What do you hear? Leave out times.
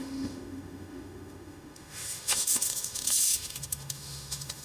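A dog's claws scrabbling and skittering on icy asphalt.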